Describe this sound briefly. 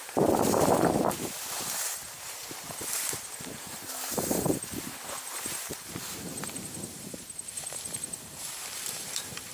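Footsteps brushing through tall dry grass in uneven bursts.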